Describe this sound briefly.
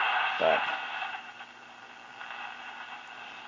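1937 Philco 37-640 tube radio hissing with static through its bare field-coil speaker, tuned between stations, under a steady low hum.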